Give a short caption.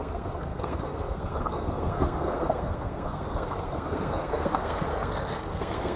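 Sea waves washing against the rocks of a breakwater, with wind buffeting the microphone.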